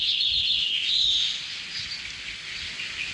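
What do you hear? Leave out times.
Many small birds chirping and twittering continuously in a dense chorus.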